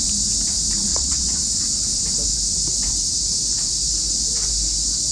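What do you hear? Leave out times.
A steady, high-pitched chorus of insects that does not let up, with a few faint clicks and taps beneath it.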